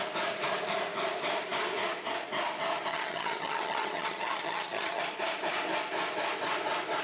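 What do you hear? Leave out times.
Narrow-gauge Denver & Rio Grande #346, a 2-8-0 steam locomotive, chuffing as it pulls a passenger train, its exhaust beats coming fast and even.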